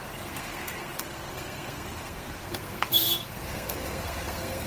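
Street traffic: a vehicle's engine runs low and grows louder from about two seconds in, with one short horn toot about three seconds in.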